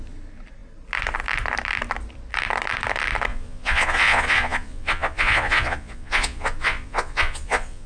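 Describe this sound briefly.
Fast typing on a foam-filled Zoom65 mechanical keyboard with lubed Epsilon switches and MT3 keycaps.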